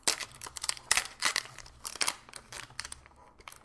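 Protective plastic film being peeled by hand off the front cover of a Samsung Gear VR headset, crinkling and crackling in a string of irregular sharp snaps as the strongly glued film pulls away.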